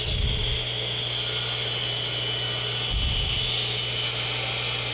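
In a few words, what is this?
table saw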